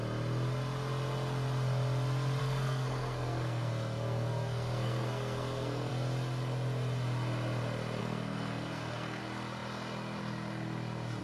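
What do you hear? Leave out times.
Square-body pickup truck's engine held at high revs in a long burnout, tires spinning.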